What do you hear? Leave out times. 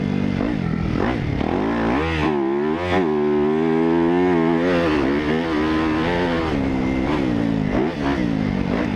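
Yamaha YZ250F's single-cylinder four-stroke engine being ridden hard on a motocross track, revving up and down repeatedly through the gears. In two stretches the engine note drops back before it climbs again.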